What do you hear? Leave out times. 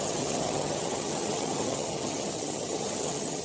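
JetCat PHT2 shaft turbine of a model helicopter running on the ground.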